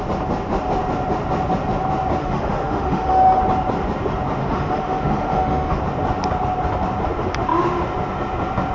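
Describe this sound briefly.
Steam train passing.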